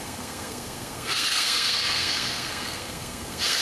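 A woman breathing audibly during a pause in her speech: one long breath that starts sharply and fades over about a second and a half, then a shorter breath near the end.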